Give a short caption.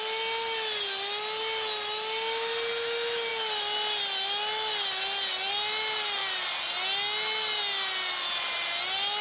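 Electric die grinder spinning a sphere burr against wood while carving lines into a bear's brow: a steady, loud high-pitched whine whose pitch wavers up and down as the burr works.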